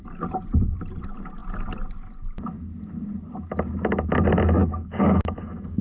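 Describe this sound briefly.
Plastic sit-on-top fishing kayak (Ocean Kayak Prowler 13) on the water: a steady low rumble of water against the hull, with many sharp knocks and clatters from the paddle and gear against the hull.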